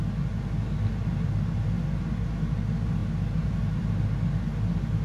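Steady low background rumble, with no distinct events in it.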